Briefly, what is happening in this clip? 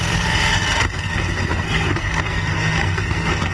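Roll-caged off-road sand buggy's engine running steadily at speed, heard up close from a camera mounted on the buggy itself.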